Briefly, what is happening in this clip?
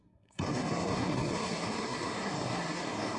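Handheld MAP-gas torch flame hissing steadily as it heats a fluxed copper joint on a liquid-line filter drier for soldering.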